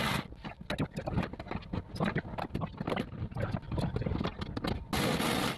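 Hands working loose interior plastic trim panels in a car: scattered small clicks and knocks, with two short scraping rushes, one at the start and one near the end.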